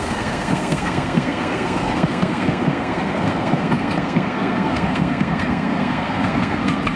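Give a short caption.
Double-headed steam train, SR West Country pacific 34028 Eddystone with BR Standard Class 4 tank 80136, growing louder as it approaches.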